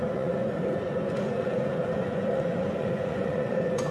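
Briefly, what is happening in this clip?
Gas burner under a boiling crawfish pot running with a steady, even roar and hum. A few faint clicks come through now and then.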